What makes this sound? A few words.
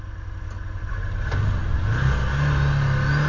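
UTV engine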